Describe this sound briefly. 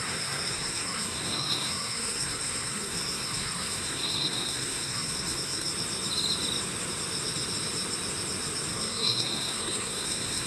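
A chorus of night insects calling: steady high-pitched buzzing trills.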